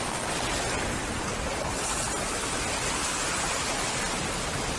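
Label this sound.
waves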